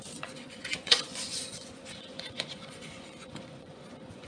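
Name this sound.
paper handling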